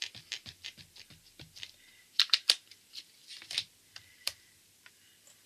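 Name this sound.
ink pad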